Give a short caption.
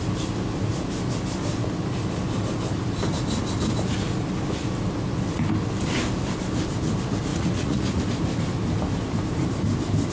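Soft cloth rubbing as black leather-renovating polish is taken up from a small tin, with faint handling taps.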